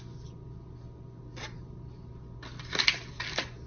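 Light rustling and handling of small items from a press-on nail kit and their packaging: a few short crinkles, then a busier patch of crinkling and scraping about three seconds in.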